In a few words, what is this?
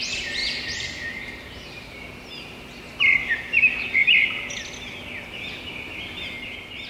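bird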